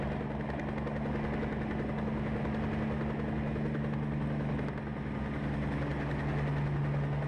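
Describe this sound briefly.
Bell 47 G2 helicopter's six-cylinder Lycoming piston engine running steadily at ground idle, a loud, even low engine note.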